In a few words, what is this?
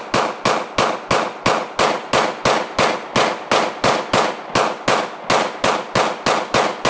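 pistol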